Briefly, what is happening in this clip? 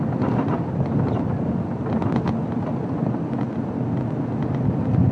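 Open safari vehicle driving on a dirt track: steady engine hum and tyre and body rattle over the rough road.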